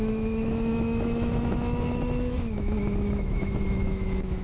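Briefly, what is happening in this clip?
Honda CBR400RR's inline-four engine pulling under acceleration.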